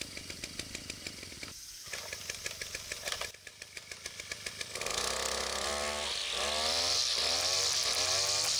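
Engine brush cutter running with its nylon trimmer line spinning. About four and a half seconds in it revs up sharply several times, then the revs fall away near the end.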